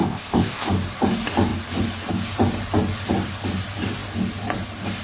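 Chopped onions and curry leaves sizzling in hot oil in a wok, a steady hiss, while a spatula stirs and scrapes the pan about three times a second.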